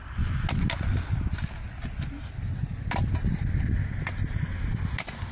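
Dry branches being chopped for firewood with a long-handled, hammer-headed tool: about five sharp, cracking blows at uneven intervals, two close together near the start.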